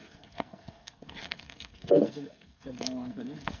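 Dry palm fronds and brush crackling and rustling with footsteps, with short bits of voice about halfway through and again near the end.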